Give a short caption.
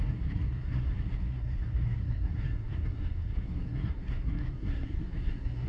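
Motorcycle engine running under way, its pitch rising repeatedly as it accelerates and dropping back at gear changes, with steady wind and road noise.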